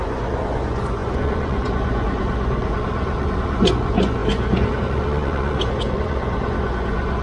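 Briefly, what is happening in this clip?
Old Ford farm tractor's engine idling steadily.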